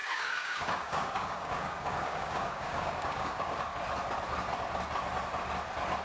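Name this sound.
motorcycle engine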